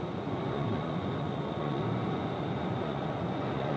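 Jet airliner engine and cabin noise for a simulated landing: a broad rush that swells up at the start and then holds steady, with a thin high whine riding over it.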